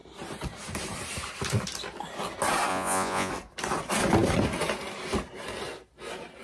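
Corrugated cardboard shipping box scraping and rubbing as it is pulled up off the packed box and its molded pulp corner protectors, in several uneven strokes with short pauses, the loudest a little past the middle.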